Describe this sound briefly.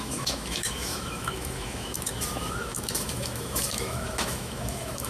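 A person chewing food with her mouth close to the microphone, eating by hand, with many small wet clicks.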